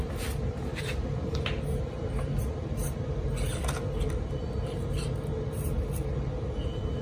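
Axial SCX24 micro rock crawler crawling over wooden blocks and dowels: a steady whine from its small electric motor and gears, with scattered clicks and knocks of the tyres and chassis against the wood.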